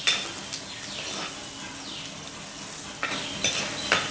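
Chopped pirandai stems and garlic sizzling in sesame oil in a clay kadai, stirred with a metal ladle that scrapes against the pot several times.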